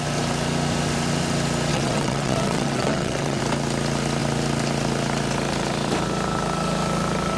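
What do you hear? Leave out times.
Engine of a hydraulic log splitter running steadily as the machine splits rounds, its pitch shifting now and then.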